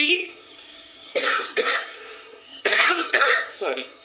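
A woman's voice in short, separate bursts: about five brief vocal sounds with sliding pitch, in two clusters with pauses between them.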